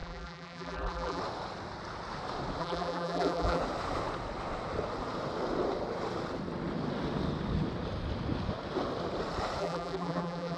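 Seawater washing against the port's shore in slow swells, with wind blowing across the microphone.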